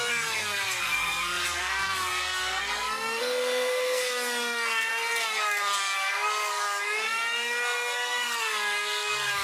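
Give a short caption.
Metabo HO 26-82 electric planer (620 W motor, two-knife cutter head up to 17,000 rpm) running and planing wood under load.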